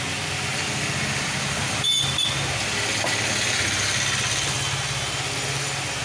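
Steady low background hum, with a short scrape a little under two seconds in and a single click soon after, as the motor housing and a small cardboard box are handled.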